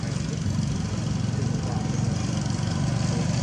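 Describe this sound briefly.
A small engine running steadily, slowly growing louder.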